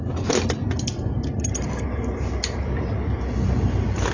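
Sharp metallic clicks and clinks of locking pliers being handled and clamped onto a 3D-printed resin bullet mold. The loudest click comes about half a second in, a few lighter ones follow, and a quick double click comes near the end.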